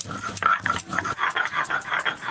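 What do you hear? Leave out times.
Dried red chillies being ground by hand on a stone slab with a stone muller (shil-nora): a rapid, gritty back-and-forth scraping. A high squeaky tone runs through much of it, swelling and fading.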